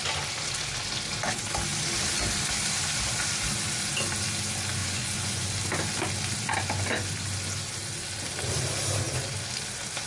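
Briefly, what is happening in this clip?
Onion, tomato, curry leaves and green chillies sizzling steadily in hot oil in a non-stick kadhai, with scattered sharp clicks.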